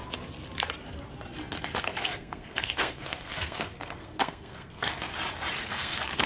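Wrapping paper being torn and pulled off a gift box by hand: crackling paper rustles and rips with sharp clicks, and a longer stretch of rustling near the end.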